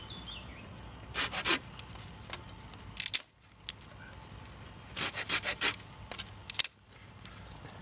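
Silky Pocketboy folding saw cutting thin sticks of firewood: four short runs of quick rasping strokes with pauses between, the longest about two-thirds of the way through.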